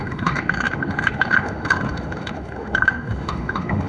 Møhlenpris, Bergen, Norwegen - Bergen - science center Vilvite, food roboter 02
a second recording of the same roboter - more close and direct.
international sound scapes - topographic field recordings and social ambiences